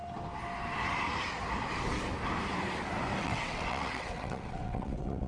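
A Meitetsu electric train passes over a level crossing. Its wheels run loud over the rails, swelling to a peak mid-way and fading near the end. The crossing's warning bell keeps dinging in a steady rhythm, drowned out as the train goes by and clear again near the end.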